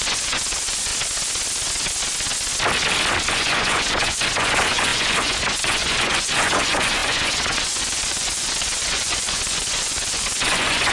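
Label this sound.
crackling noise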